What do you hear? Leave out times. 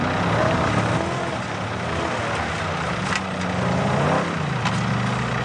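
Off-road 4x4's engine revving up and down repeatedly as it drives through loose sand, its pitch rising and falling with the throttle.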